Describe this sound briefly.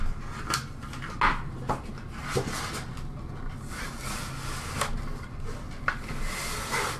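Hands handling a cardboard box and sliding a wood-grain box out of it: cardboard rubbing and scraping, with a few sharp clicks and taps.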